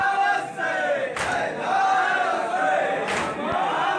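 Men's voices singing a nauha (Shia mourning lament) together, a lead reciter with a chorus, in long held, wavering notes. Two sharp slaps cut through, about two seconds apart, in time with the chant.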